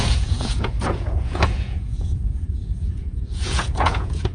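Paper sheets rustling and sliding as forms are pulled from a wooden literature rack and handled, in a few short brushes: one at the start, one about one and a half seconds in, and a longer one near the end.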